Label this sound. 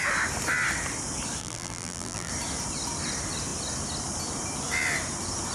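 bird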